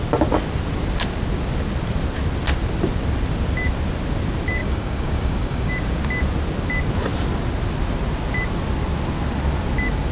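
Sharp SH903iTV mobile phone handled and opened, with a few small clicks and then two sharp clicks, followed by about seven short, identical high key-press beeps as its keypad is pressed to move through the menus.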